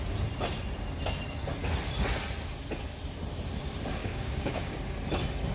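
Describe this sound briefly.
Passenger coaches of an arriving train rolling past, wheels clicking over rail joints again and again over a steady rumble.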